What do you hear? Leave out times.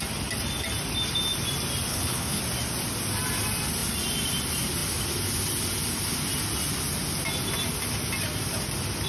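Metal spatula scraping and tapping on a large flat iron griddle (tawa) as an egg mixture is chopped and pushed around, with short clicks and brief metallic squeaks now and then, over a steady low rumble.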